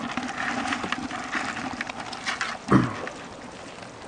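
Live crayfish clicking and scrabbling against each other and a plastic bucket as a gloved hand rummages among them, with one louder knock about three seconds in.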